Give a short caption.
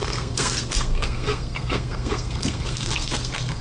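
Crispy fried chicken being bitten into and chewed close to the microphone: a run of many short, sharp crunches.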